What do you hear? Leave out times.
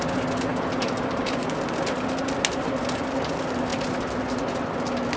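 A steady motor drone, a low hum held at one pitch, under a dense crackle of sharp clicks.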